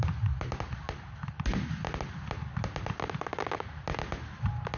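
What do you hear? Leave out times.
Fireworks display: aerial shells and crackling low-level effects going off in a rapid, near-continuous series of bangs and crackles.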